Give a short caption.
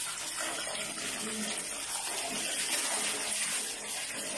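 Water running and splashing on a tiled floor.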